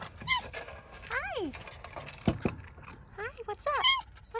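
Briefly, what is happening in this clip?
A hard plastic treat ball being nosed and pushed around by a red fox on wire mesh and dirt, knocking and rattling in short spells.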